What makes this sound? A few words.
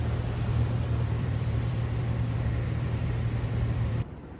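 car engine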